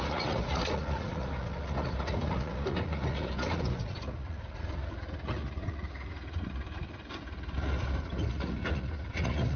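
Tractor diesel engine running steadily while the trolley is emptied of mud, with several sharp clunks, loudest about four seconds in and again near the end.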